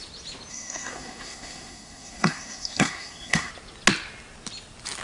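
Hatchet chopping resin-rich pine fatwood on a stump: four sharp strikes about half a second apart, starting about halfway through, after a few faint clicks of wood being handled.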